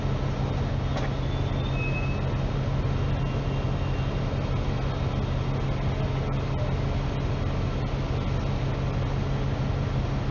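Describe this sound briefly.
Cabin noise on a double-decker bus: a steady low engine and drivetrain hum.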